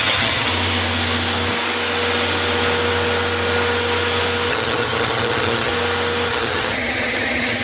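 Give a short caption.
JNR Class D51 steam locomotive D51 498 hissing steam steadily as it draws in slowly and stands.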